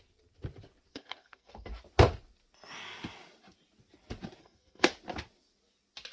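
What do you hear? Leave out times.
Knocks and clicks of a clear plastic kibble container and its snap-on plastic lid being handled and pried open.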